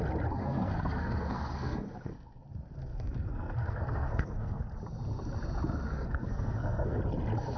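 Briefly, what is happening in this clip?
Scuba regulator breathing underwater.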